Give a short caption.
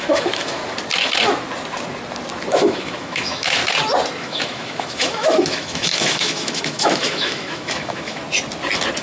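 Puppy playing with a cloth-and-ball toy: snuffling, breathy huffs and chewing noises, mixed with short pitched little sounds from the puppy.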